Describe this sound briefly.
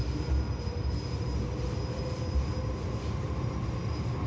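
MTR M-Train electric multiple unit heard from inside the carriage: a steady low running rumble.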